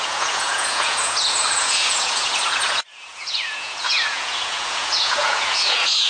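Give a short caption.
Birds chirping and singing in many short, high calls over a steady background hiss.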